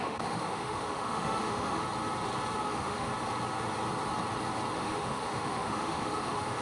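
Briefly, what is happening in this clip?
Blendtec blender blending frozen fruit and carrots into a smoothie.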